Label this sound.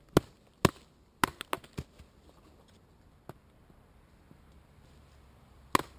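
machete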